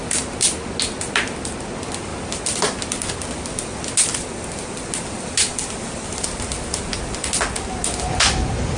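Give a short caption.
Large structure fire burning: irregular sharp crackles and pops over a steady low rush of flame.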